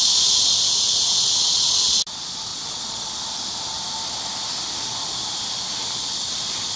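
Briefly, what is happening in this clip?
Steady, high-pitched chorus of insects.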